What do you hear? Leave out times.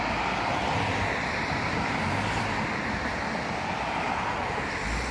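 Steady outdoor background noise.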